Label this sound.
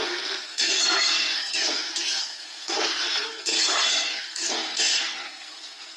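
spatula stirring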